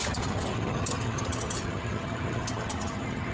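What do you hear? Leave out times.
Foil-sealed biryani pot under a glass lid cooking on dum.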